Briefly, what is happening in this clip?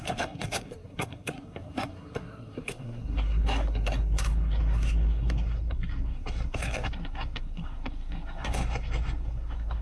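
Plastic dash trim bezel being handled and pressed into place.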